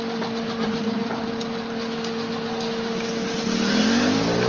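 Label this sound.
vehicle engine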